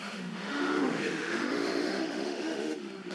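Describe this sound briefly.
Several dirt-bike engines revving hard together, their pitches rising and falling continuously as the bikes accelerate and ease off through the corners.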